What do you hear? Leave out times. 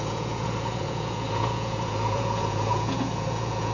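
Diesel engines of a JCB 3DX backhoe loader and a Mahindra 575 DI tractor running steadily side by side while the backhoe works, with a continuous low hum.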